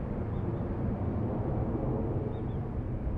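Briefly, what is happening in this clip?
Four-engine Boeing 747-400 jet noise from its GE CF6-80C2 turbofans at climb power after takeoff: a steady low rumble that slowly fades as the aircraft climbs away.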